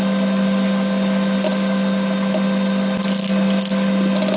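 A steady low hum throughout, with a few faint light taps and two brief soft scrapes of a small metal spoon as it sprinkles ground pistachio onto pastry.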